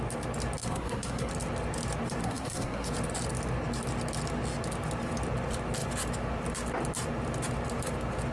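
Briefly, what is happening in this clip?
Small scissors snipping through a thin aluminium-foil shell, with the foil crinkling as it is cut and handled. The snips come as scattered, irregular small clicks over a low steady hum.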